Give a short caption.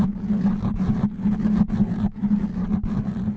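Natural fingernails scratching fast and hard on a foam microphone windscreen: a dense, unbroken rough scratching with a strong deep rumble.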